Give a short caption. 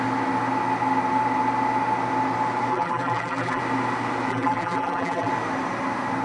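Acer Dynamic 1760G geared-head engine lathe running with its spindle turning: a steady hum of the motor and headstock gears with a steady high whine.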